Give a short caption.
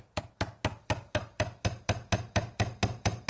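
Pfaff sewing machine stitching thick leather for a chair sling.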